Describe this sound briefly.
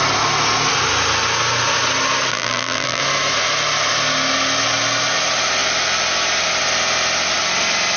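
Twin-turbo Hemi V8 Dodge Challenger running hard on a chassis dyno, its rear wheel driving the rollers.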